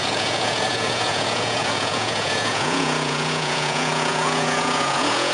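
Monster truck engine running hard. It holds a steady note for a couple of seconds, then rises sharply near the end as the truck accelerates into a jump over a row of parked cars.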